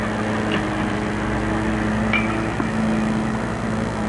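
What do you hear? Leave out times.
Aluminium baseball bat hitting balls.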